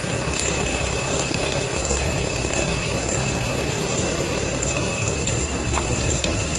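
Steady outdoor background sound: a constant high-pitched drone over a low hum, with a few faint clicks.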